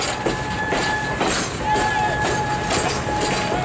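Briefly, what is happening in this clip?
Grand Canyon Railway passenger coaches rolling slowly past as the train departs: steel wheels clicking over the rail joints.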